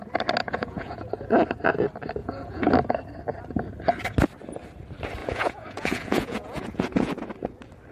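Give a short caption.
Indistinct, overlapping voices of players and onlookers chattering, with frequent sharp clicks and knocks scattered through.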